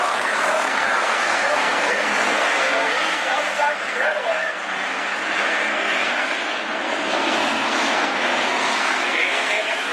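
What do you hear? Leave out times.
A pack of hobby stock race cars running on a dirt oval, their engines revving and easing as they go through the turns and down the straights, the pitch wavering up and down.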